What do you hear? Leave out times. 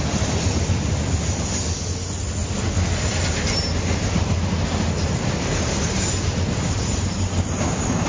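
Mixed freight train cars (boxcars, covered hopper, flatcars, tank car) rolling past: a loud, steady rumble of steel wheels on the rails with continuous fast clicking and clattering.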